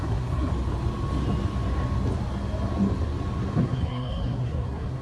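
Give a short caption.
Mitsubishi escalator running with a steady low rumble from its drive and moving steps and a faint steady hum.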